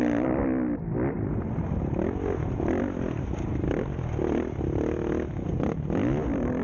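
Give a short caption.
Motocross dirt bike engine ridden hard: its pitch climbs and drops again and again as the throttle is opened and closed through the gears, with short dips at the shifts and off-throttle moments. Heard close up from the bike itself, with rattle and rushing air.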